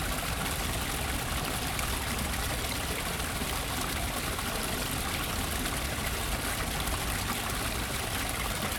Musée Albert-Kahn, Rue du Port, Boulogne-Billancourt, France - Albert Kahn's Garden 3
recorded w/ Zoom H4n